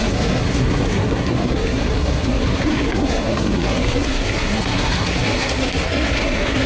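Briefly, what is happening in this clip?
Wind buffeting the microphone with a heavy low rumble, the sound of riding footage on a fast mountain-bike descent.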